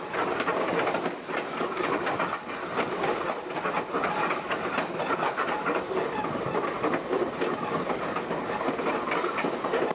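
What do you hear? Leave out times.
Passenger train cars rolling along the track: a steady rumble of steel wheels on rails, with a constant clatter of clicks as the wheels pass over the rail.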